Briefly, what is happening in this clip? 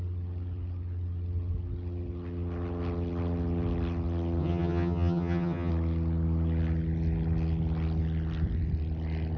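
Single-engine propeller plane climbing out after take-off.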